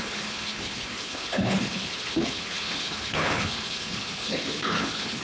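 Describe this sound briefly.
Tofu frying in oil in a pan with a steady sizzle, mixed with irregular sharp knocks of a knife chopping broccoli on a plastic cutting board.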